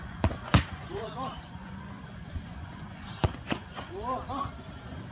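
Two football shots in a goalkeeper shot-stopping drill. Each shot is a sharp kick thud followed about a third of a second later by a second thud as the ball reaches the goalkeeper. The first shot comes about half a second in and the second about three and a half seconds in.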